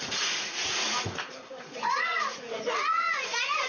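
Gift wrapping paper tearing in a rough rush for about a second and a half, followed by children's excited high voices.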